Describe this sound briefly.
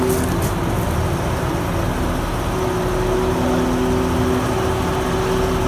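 Lifting crane's diesel engine running steadily while hoisting a steam locomotive boiler, a low drone with a humming note that fades in and out.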